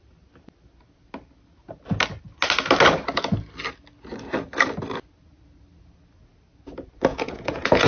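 Clicking and crinkling of plastic blister packs and cardboard as small toy packages are handled and pulled out of a cardboard display box, in two bouts of rapid clicks with a quiet gap between them.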